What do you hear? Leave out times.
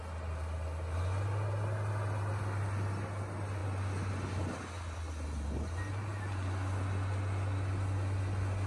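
Heavy diesel engines of earthmoving machinery, a bulldozer and dump trucks, running steadily.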